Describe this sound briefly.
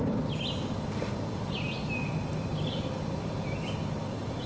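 Small birds chirping repeatedly in the background, short high notes with a few longer held ones.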